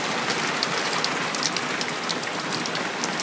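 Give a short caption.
Heavy rain falling steadily: a constant hiss with many sharp ticks of single drops hitting close by.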